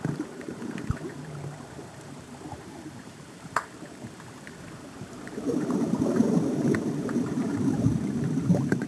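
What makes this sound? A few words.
underwater water noise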